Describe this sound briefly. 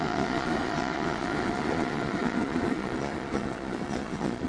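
Train moving along station tracks, its wheels clattering over rail joints and points throughout.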